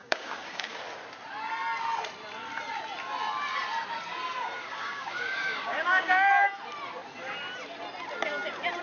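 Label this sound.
starting pistol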